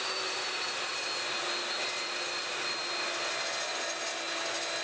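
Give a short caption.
Evolution S355CPSL cold-cut metal chop saw, with an 80-tooth aluminium blade, cutting through 1-1/2-inch square aluminium bar: a loud, steady high whine over cutting noise.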